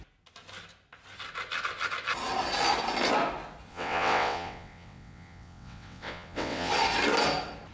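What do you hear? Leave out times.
A hand chisel scraping and cutting into wood. Long rasping strokes come in the first part.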